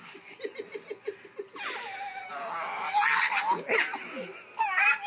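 A puppy crying and yelping in high, wavering wails as its nails are clipped. A person laughs in short, rapid bursts at the start.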